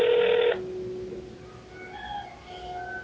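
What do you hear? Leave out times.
North American ringback tone of an outgoing call on a Samsung Instinct SPH-M800, heard through the phone's speakerphone.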